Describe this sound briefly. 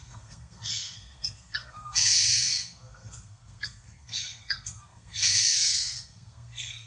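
Baby macaque crying.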